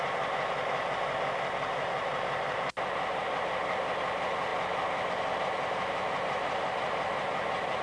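Engine idling steadily. The sound drops out for an instant about two and a half seconds in.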